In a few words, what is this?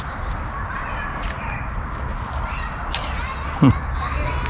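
outdoor ambience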